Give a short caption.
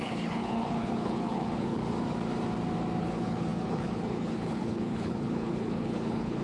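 The swapped-in 5.7-litre LS1 V8 of a 1993 Mazda RX-7, heard from inside the cabin, running loud at a steady engine speed.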